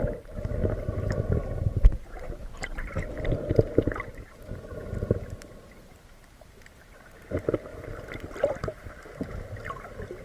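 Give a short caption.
Muffled underwater sound picked up through an action camera's waterproof housing: water sloshing and gurgling in uneven swells, with scattered sharp clicks and knocks.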